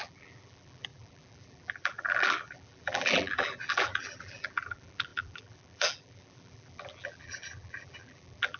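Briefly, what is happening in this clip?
Small plastic parts of a TrackMaster toy train truck clicking and clattering as they are handled and fitted together: scattered light clicks.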